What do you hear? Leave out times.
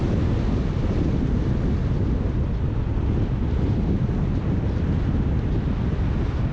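Steady road and wind noise from a car driving along, with wind rumbling on the microphone.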